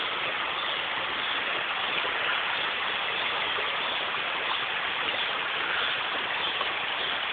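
Steady rush of a shallow stream's water flowing over riffles, heard thinly through a cellphone microphone.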